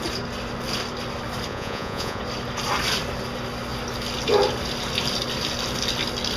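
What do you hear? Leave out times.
Handheld shower head spraying a steady stream of water into an Old English Sheepdog's long wet coat in a bathtub, rinsing out conditioner.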